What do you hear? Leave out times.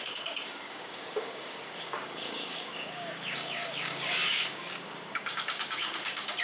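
Common mynas calling: a mix of short falling whistled notes and fast, rattling chatter, coming in bursts several times.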